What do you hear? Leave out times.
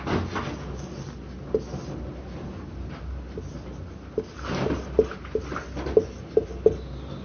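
Marker writing on a whiteboard.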